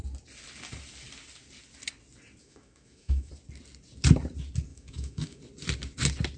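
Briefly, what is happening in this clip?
Kitchen knife cutting and breaking a fresh cauliflower on a wooden cutting board.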